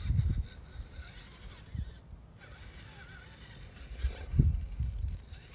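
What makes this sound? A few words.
wind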